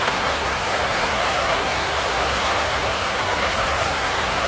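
Steady rushing of a mid-sized stream's current flowing over shallows.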